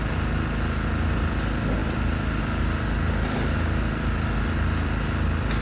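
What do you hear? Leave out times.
The diesel engine of a high-reach demolition excavator running steadily, a loud low drone at an even pitch.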